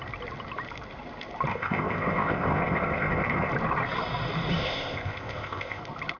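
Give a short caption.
A scuba diver breathing through a regulator, heard underwater.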